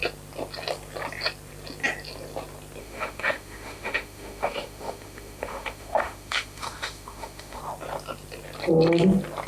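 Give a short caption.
Close-miked chewing and crunching of crispy fried fish, with many small crunches and mouth clicks scattered throughout.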